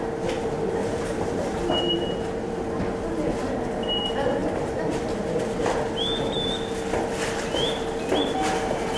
Chome Komaba, Meguro-ku, Tōkyō-to, Japan - Bird sound speaker at the train station
I was in the station when I heard this amazing bird sound; it was not familiar to me, so I walked around, trying to tune in and listen more. I found a place where the noise seemed louder, and listened for a while before realising the sound was strangely repetitive... I looked up to discover that there was a speaker above my head playing the sound. Not sure what the original bird call is, nor why it is playing in the Komaba Todai-mae station, but I thought this was an interesting feature of the Tokyo soundscape.